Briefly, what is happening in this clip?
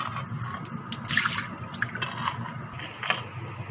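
Sago pearls being rinsed by hand in a stainless steel mesh strainer.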